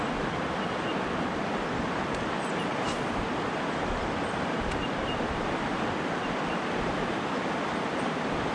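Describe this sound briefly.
Steady rush of river water running over rocky shoals and riffles.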